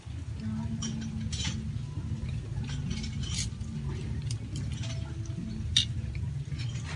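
A metal spoon clinking and scraping against ceramic bowls while white powder coating is stirred and scooped: a scattering of sharp clinks over a low steady hum.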